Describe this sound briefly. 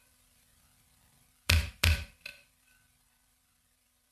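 Heavy knocks in sets of three.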